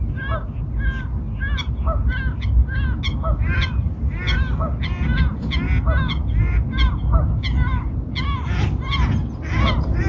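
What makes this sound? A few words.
goose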